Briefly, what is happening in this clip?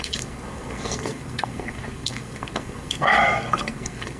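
Close-miked chewing of bulgogi and rice, with small wet mouth clicks.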